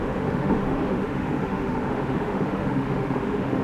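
Steady background hiss with a faint low hum, even throughout with no distinct events: room tone, such as from a fan or air conditioner running.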